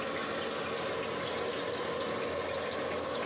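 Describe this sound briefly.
Steady rushing noise of a gas burner firing under a large kadai of frying oil.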